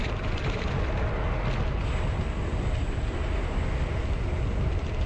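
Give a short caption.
Steady wind rush and road rumble on the microphone of a Brompton folding bicycle riding along the road.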